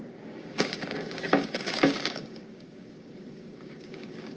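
A cheeseburger in its paper wrapper being picked up and bitten into: a few sharp crackles and rustles of the wrapper and bun about one to two seconds in, then quiet room tone.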